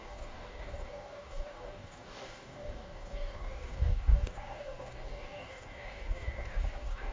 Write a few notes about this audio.
Am 12. August 2009 auf ca. 1500 Meter über NN, nahe der österreichischen Grenze, gegen 20:00 Uhr: Ein bevorstehendes Gewitter zwingt die Alpbetreiber, ihre Hirtenburschen loszuschicken, um die Rinder von einer höhergelegenen Alm auf eine tiefergelegene zu treiben. Bei genauem Hinhören hört man leise die Rufe der Hirtenburschen, die damit die Kühe antreiben. Am Vortag war bereits ein Rindvieh bei schlechten Witterungsbdingungen auf die östereichische Seite abgestürzt. Solche Unfälle passieren nicht selten, bedeuten aber immer einen gewissen wirtschaftlichen Schaden für die Betreiber einer solchen Alpe.